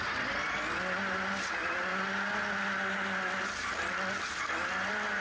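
Turbocharged off-road race buggy's engine pulling hard, heard from inside the cockpit, its note dipping briefly about one and a half and three and a half seconds in as the driver lifts or shifts and then climbing again. A high whistle from the turbo falls with each lift and rises back as it spools up; the engine is running on wastegate spring pressure only, its limp-home boost setting.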